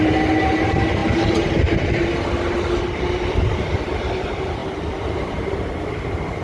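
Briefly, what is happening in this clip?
Two Class 376 Electrostar electric multiple units pulling away, their traction motors whining and rising in pitch as the train accelerates, over a steady high tone and irregular low knocking from underneath.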